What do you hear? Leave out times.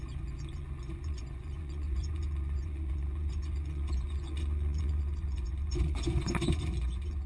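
Volvo BM 430 tractor engine running steadily while pulling a plough, heard inside the cab with the cab rattling.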